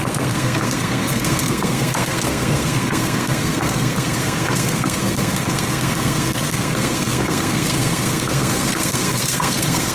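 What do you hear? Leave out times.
Beaten egg sizzling in a nonstick frying pan as it is stirred and scrambled with a wooden spatula, with frequent light clicks and scrapes of the spatula on the pan.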